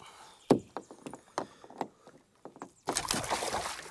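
A hooked musky thrashing at the side of a kayak: a few sharp knocks and taps against the hull, the loudest about three-quarters of a second in, then a burst of splashing from about three seconds in.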